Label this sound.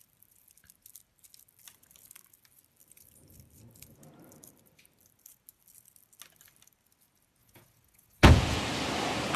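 match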